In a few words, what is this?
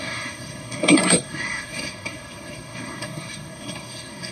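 crow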